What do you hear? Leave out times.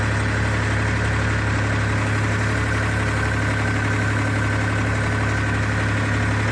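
The engine and machinery of a reed-cutting weed harvester boat running steadily at constant speed while it cuts reeds: a loud, even drone with a low hum and steady higher tones.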